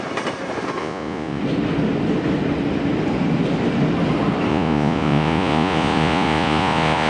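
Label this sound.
train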